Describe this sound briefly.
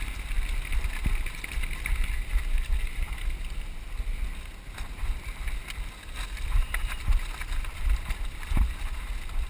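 Helmet-cam recording of a mountain bike riding a gravel cross-country track: wind rumbling on the microphone over the rolling noise of the tyres on loose stones and dirt, with a few sharp knocks from the bike over bumps.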